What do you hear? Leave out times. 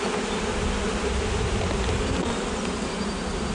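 Honeybees of a swarm clustered on the outside of the hive buzzing steadily in a dense hum. A few sharp clicks cut through it.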